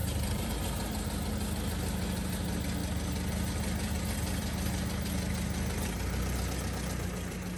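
Diesel engine of a rice combine harvester running steadily, its low tone shifting slightly near the end.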